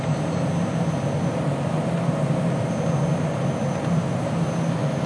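Steady drone of a running DEC PDP-11/70 minicomputer and its spinning disk drives: cooling fans and drive motors running evenly.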